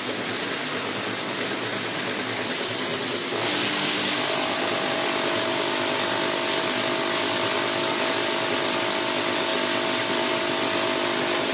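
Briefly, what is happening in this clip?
High-speed automatic toffee packing machine running: a dense, steady mechanical clatter of rapid clicks with a few faint steady tones underneath.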